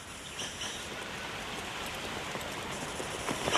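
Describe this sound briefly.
Outdoor rural ambience.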